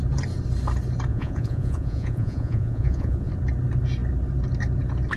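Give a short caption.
A man chewing a mouthful of pizza with his mouth closed: faint, soft mouth clicks and smacks, over a steady low hum.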